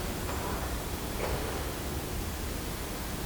St Mary's Parade, Lancaster, UK - Lancaster Priory
Meditation at Lancaster Priory. Recorded on a Tascam DR-40 with the on-board coincident pair of microphones. The gain is cranked right up, the Priory being very quiet with just movements of a member of the clergy preparing for the next service, the 9 o'clock bells and a visiting family towards the end of the recording.